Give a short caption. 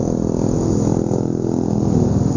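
Honda Win 100's single-cylinder four-stroke engine running under way on the road.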